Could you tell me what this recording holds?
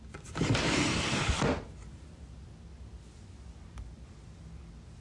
Sound effects > Objects / House appliances
Tallboy Dresser Open and Close
A tallboy wooden dresser is opened and closed in a bedroom.